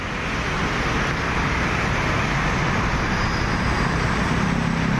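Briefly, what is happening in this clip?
Heavy road traffic: trucks and cars passing close by, a steady din of engines and tyres.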